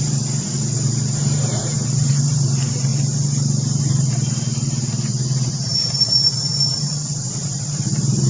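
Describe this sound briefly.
Steady high-pitched buzzing of an insect chorus over a low steady hum.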